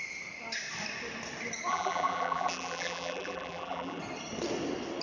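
Badminton doubles rally: shuttlecock struck sharply by rackets several times, with players' shoes squeaking on the court mat, echoing in a large hall.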